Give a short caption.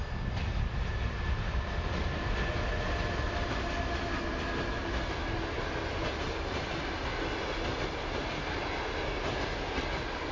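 ЭП1М electric locomotive passing close with a heavy low rumble.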